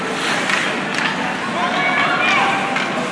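Indoor ice rink during a youth hockey game: a steady wash of skates and play on the ice, with distant voices calling out and echoing in the arena.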